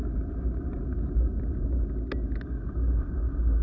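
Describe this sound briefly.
Steady low rumble of wind buffeting the microphone of a camera moving along a gravel path, with a few sharp clicks and rattles.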